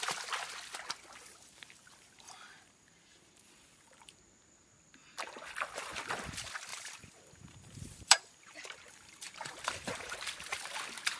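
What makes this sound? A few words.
water splashing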